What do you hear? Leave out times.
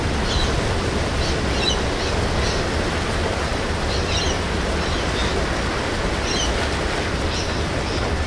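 Steady rain falling in a storm.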